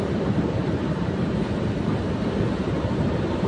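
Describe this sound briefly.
Steady rush of wind and road noise from a Mitsubishi Strada pickup driving at highway speed, heard through an open side window, with wind buffeting the microphone.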